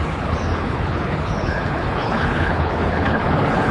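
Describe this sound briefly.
Road traffic going by, with vehicles passing one after another.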